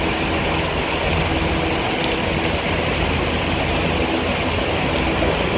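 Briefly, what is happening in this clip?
Steady background hum and hiss with faint voices.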